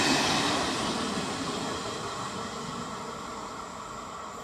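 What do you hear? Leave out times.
Regional passenger train of MDVC coaches with an FS D.445 diesel-electric locomotive passing at speed.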